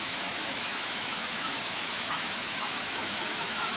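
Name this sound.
ambient noise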